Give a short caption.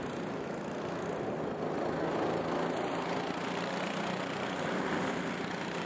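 Small go-kart engines running as karts lap the track.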